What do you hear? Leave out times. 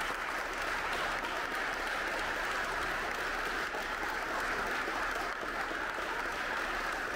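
Audience applauding, a roomful of people clapping steadily and loudly.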